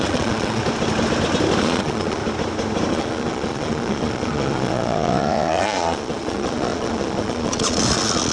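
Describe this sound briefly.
Dirt bike engine running under the rider, revving up and falling back again and again as the throttle is worked along a rough trail.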